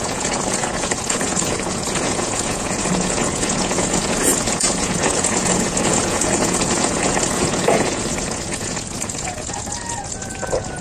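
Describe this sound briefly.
Pumpkin curry sizzling in an aluminium wok as it cooks down and thickens, stirred with a slotted metal spatula that clinks and scrapes against the pan several times.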